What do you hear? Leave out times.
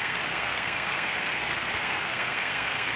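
Heavy tropical rain pouring onto flooded rice paddies, a dense, steady hiss of drops hitting standing water.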